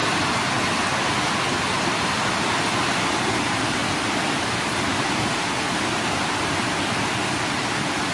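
Steady heavy rain falling on leaves and undergrowth, an even hiss with no breaks.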